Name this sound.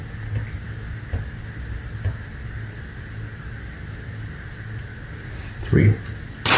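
miniatures handling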